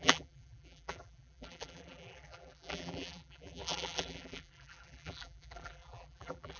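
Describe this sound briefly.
Paper pages of a book being handled and turned, rustling and sliding.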